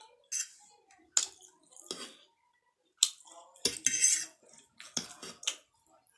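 Metal fork clicking and scraping against a plate of chowmein noodles, several sharp clinks spread through, with wet chewing and slurping sounds of eating between them.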